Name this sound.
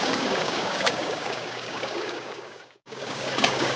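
boat engine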